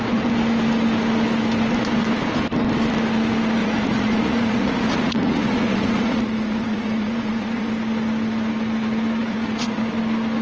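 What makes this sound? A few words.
machine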